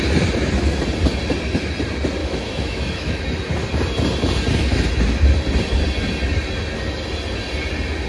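Freight train rolling past, its wheels clacking over the rail joints in a steady rumble, with a faint high squeal from the wheels.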